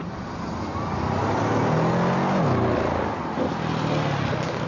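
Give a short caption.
Car engines revving hard and accelerating away several times, each run a rising engine note, over the rough noise of tyres spinning and skidding.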